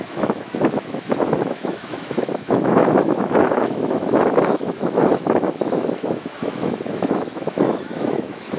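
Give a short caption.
Water splashing and lapping against rocks at the water's edge.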